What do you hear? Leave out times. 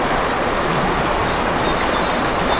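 Steady outdoor background noise, an even rushing hiss, with a small bird singing three short bursts of quick, high chirps.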